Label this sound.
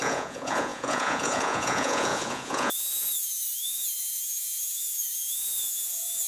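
router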